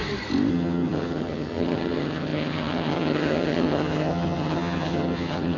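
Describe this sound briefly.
Two-stroke enduro motorcycle engine at race pace, its pitch rising and falling constantly as the throttle is opened and shut.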